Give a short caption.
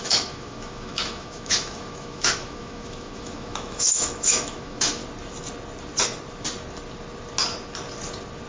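Close-miked eating of boiled crawfish: irregular wet mouth smacks and sucking sounds as shells and fingers go to the lips, about a dozen short clicks.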